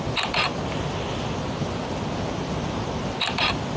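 Two quick clusters of sharp clicks, three in each: one about half a second in and another near the end, over a faint steady hiss.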